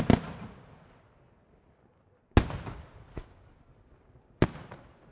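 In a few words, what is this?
fireworks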